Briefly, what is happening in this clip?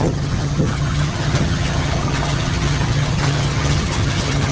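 Car driving over a muddy, waterlogged dirt road, its tyres splashing and churning through puddles, under wind buffeting the outside-mounted microphone with a steady low rumble.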